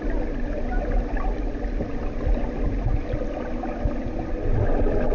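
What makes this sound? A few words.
water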